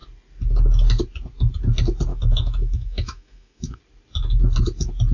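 Typing on a computer keyboard: runs of quick keystrokes with short breaks, including a brief pause about three and a half seconds in, as numbers are entered.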